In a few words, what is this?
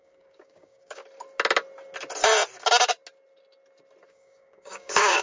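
power tool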